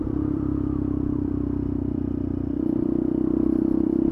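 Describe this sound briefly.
Motorcycle engine running at steady road speed, heard from the rider's seat.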